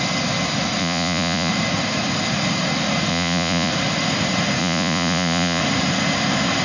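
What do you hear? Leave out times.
A Case IH 9230 Axial-Flow combine running under load while cutting wheat: a steady, dense mechanical roar from its engine, threshing rotor and header, with a few constant tones in it. It grows steadily louder as the combine approaches.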